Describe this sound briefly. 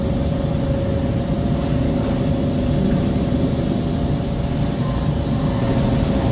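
A steady low rumble with a constant mechanical hum, like distant machinery or traffic.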